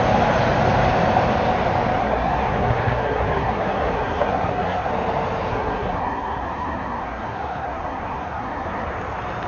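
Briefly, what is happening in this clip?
Distant approaching container freight train hauled by a Newag Dragon 2 six-axle electric locomotive.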